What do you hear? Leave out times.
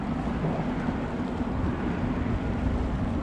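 Wind on the microphone over small waves washing against the rocks of a seawall.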